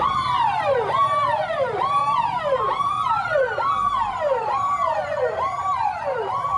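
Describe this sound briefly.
Several emergency-vehicle sirens on passing fire and police vehicles sounding at once.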